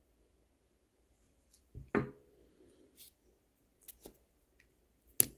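Small, sharp clicks and taps of watchmaker's hand tools against a watch movement during assembly: a loud pair about two seconds in, a few lighter ticks, and another loud click near the end.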